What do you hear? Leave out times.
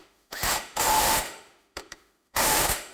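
Impact wrench tightening the exhaust flange nuts in four short hammering bursts.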